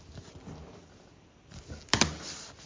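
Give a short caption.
Trading cards and hard plastic card holders being handled and set down: faint rustling with a few sharp clicks.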